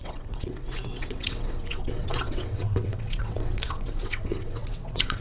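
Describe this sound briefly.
Close-up eating sounds: a bare hand squishing and mixing biryani rice with gravy and raita on a steel plate, with wet chewing and lip-smacking as mutton is bitten off the bone. Many short wet clicks over a low steady hum.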